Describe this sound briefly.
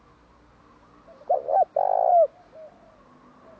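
Spotted dove singing its challenge coo close up.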